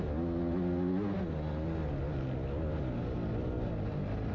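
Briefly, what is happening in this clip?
Off-road motorcycle engine heard from on the bike, revving up and down again and again as the throttle opens and closes over sand dune terrain.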